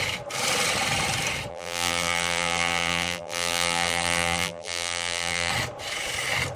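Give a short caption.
Turning tool cutting a spinning wooden blank on a wood lathe.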